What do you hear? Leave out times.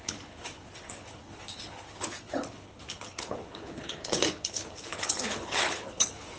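Small plastic LEGO pieces clicking and rattling as hands rummage through a pile of loose bricks: a string of light, irregular clicks.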